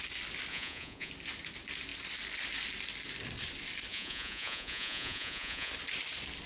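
Thin plastic piping bag filled with icing crinkling and rustling as it is twisted and folded in the hands, in irregular crackles that fade toward the end.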